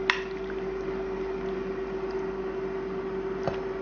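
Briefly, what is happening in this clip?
A metal pie server scraping and clicking against a glass pie dish as a slice of chicken pot pie is cut and lifted out, in scattered sharp clicks. Under it runs a steady hum from a kitchen appliance.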